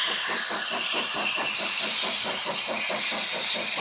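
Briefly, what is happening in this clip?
Steam locomotive approaching while working a passenger train.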